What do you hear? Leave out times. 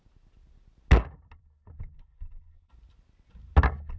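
A basketball thudding and banging.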